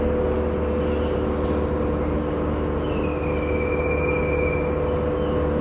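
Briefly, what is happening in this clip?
Steady high-pitched insect chorus, over a low steady hum.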